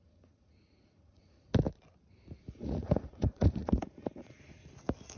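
Close handling noise from hands on the phone and a plush toy: quiet for about the first second and a half, then a sharp knock, followed by a run of taps, clicks and rustling scrapes.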